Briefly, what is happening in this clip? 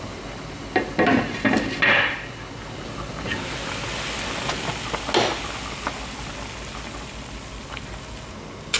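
Kitchen knife cutting through a Korean radish onto a wooden cutting board: a few single, widely spaced cuts.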